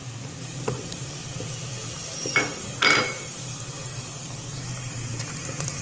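Sliced onions frying in hot oil in a nonstick pot, a steady sizzle, on their way to golden brown. A wooden spatula stirs them, with two louder stirring scrapes about two and a half and three seconds in.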